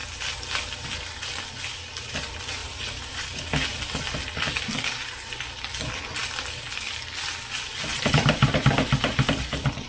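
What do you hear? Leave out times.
Fried rice and steak sizzling in a hot skillet on high heat while a silicone spatula stirs and scrapes through it.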